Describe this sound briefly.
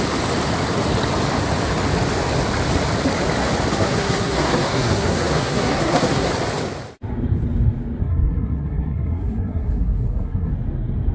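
Air rushing over the microphone during a fast descent, a loud, steady hiss.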